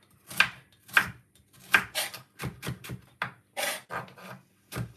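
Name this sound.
knife chopping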